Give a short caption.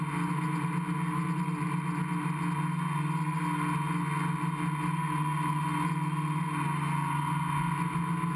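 Gaui 500X quadcopter's electric motors and propellers running at flying speed, heard from the camera on its frame. They make a steady, even hum with a few constant tones throughout.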